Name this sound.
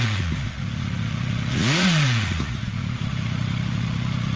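motorcycle engine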